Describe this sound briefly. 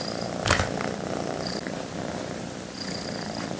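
Sleeping kittens purring, a continuous, very loud purr close to the microphone.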